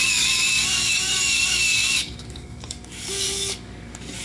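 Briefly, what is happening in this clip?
ES20 gyroscopic electric screwdriver driving a small screw through a flight controller into a carbon-fibre frame: a few clicks.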